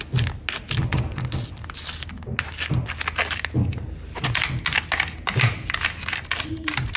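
Stiff-bristled hoof brush scrubbing the sole of a shod horse's hoof: irregular dry scratching strokes of bristles against packed dirt and the horseshoe.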